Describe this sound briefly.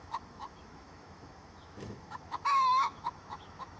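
Hen clucking.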